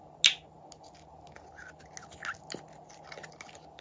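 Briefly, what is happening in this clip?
A soft plastic squeeze bottle being squeezed, with irregular crackles and small squelches as thick pink paste is piped out into a rose shape.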